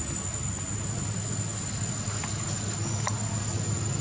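Steady high, thin insect drone with a low steady hum beneath it, and two short sharp ticks a little past the middle.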